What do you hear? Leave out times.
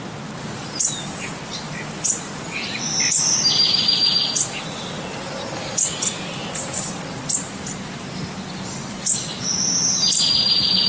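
Birds chirping.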